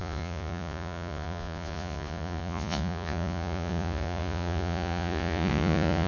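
Sumitomo 265 crawler excavator's diesel engine running steadily as it works, with a few sharp metallic clanks about two and a half seconds in. The engine grows louder near the end.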